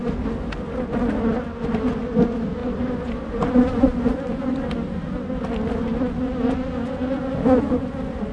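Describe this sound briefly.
Many honey bees buzzing around an opened hive, a steady wavering hum of overlapping wingbeats. A few light clicks and knocks come through as the wooden frames are handled.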